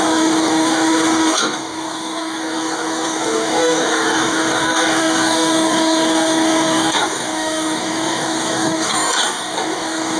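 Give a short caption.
Skid-steer loader engine running steadily, driving a hydraulic post-hole auger.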